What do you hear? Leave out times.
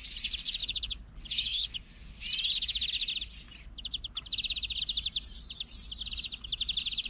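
European goldfinches singing: fast twittering phrases, one after another with only brief pauses.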